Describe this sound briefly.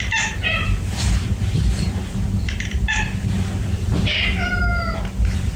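Domestic cat meowing again and again to be petted: several short complaining meows.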